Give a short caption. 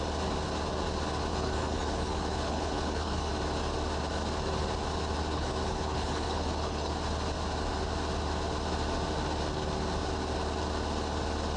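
Single-engine Cessna's piston engine and propeller running steadily in flight, heard from inside the cabin as an even, deep drone with a held higher tone.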